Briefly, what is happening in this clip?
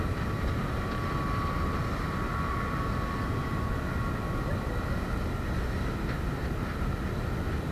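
A speedboat running at speed over open water: a steady rush of wind on the microphone over the boat's engine drone, with a faint steady whine.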